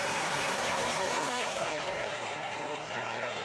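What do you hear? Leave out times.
Two drag-racing cars.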